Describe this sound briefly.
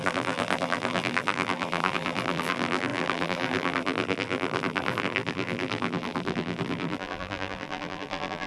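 R class 4-6-4 Hudson steam locomotive, converted to oil firing with a double Lempor exhaust, working hard up a steep 1-in-50 grade: a loud, rapid, steady stream of exhaust beats.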